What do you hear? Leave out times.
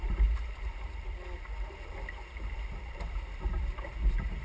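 Wind buffeting the microphone on the deck of a sailing yacht underway, a low gusty rumble over the rush of water along the hull, with a few sharp clicks.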